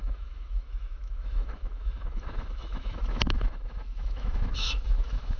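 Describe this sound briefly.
Wind buffeting the microphone as a low, steady rumble, with water splashing and slapping around a stand-up paddleboard and its paddle.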